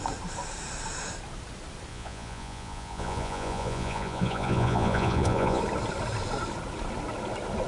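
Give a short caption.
Scuba diver breathing through a regulator underwater.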